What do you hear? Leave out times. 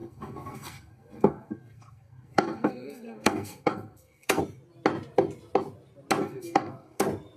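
Chicken being chopped into bone-in pieces on a chopping block.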